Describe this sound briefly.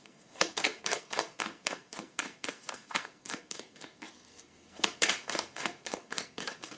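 A deck of tarot cards being shuffled by hand: a rapid, uneven patter of soft card slaps and flicks, louder in two spells.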